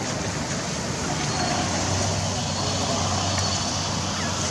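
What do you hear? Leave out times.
Steady road traffic noise.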